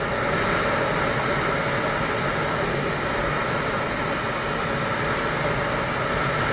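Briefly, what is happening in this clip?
Motorcycle under way at speed, heard from an action camera on the bike.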